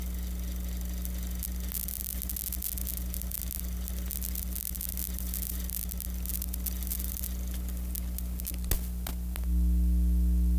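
Steady electrical mains hum with irregular crackling and pops, and a sharp pop about eight and a half seconds in. Shortly after, the hum turns louder and changes pitch.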